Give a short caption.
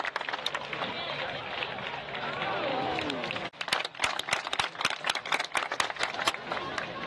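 Spectators' hand claps, sharp and rapid, come in two spells.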